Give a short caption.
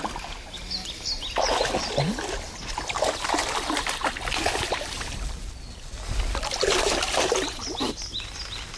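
Water splashing and trickling beside the boat as a hooked bass is brought in, mixed with rustling and handling noise close to the microphone in irregular spells.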